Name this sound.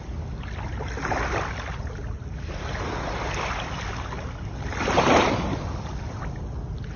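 water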